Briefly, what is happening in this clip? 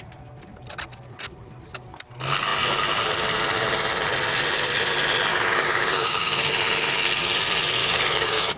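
Scroll saw with a #7 Pegas spiral blade cutting through birch plywood, a steady rasping saw noise over the motor's low hum.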